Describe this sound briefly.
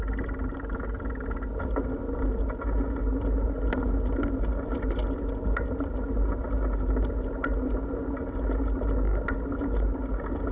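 Bicycle rolling over brick paving, heard from a camera mounted on the bike.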